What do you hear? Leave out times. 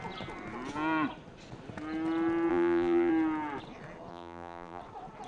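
Cattle mooing.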